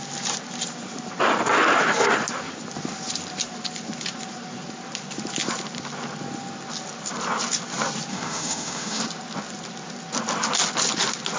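Crumpled aluminium foil crinkling and rustling in irregular bursts as it is pulled apart and poked with tongs, with sharp clicks; the loudest bursts come about one and a half seconds in and near the end.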